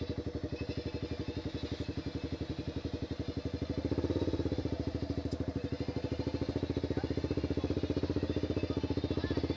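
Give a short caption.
Motorcycle engine running at low speed with a rapid, even pulse.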